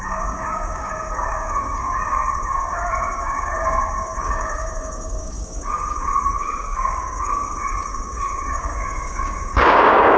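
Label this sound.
gunshot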